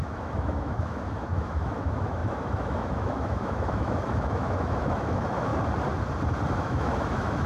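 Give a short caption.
Road and wind noise of a moving car.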